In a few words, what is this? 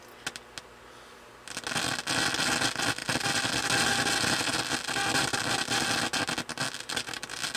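receiver static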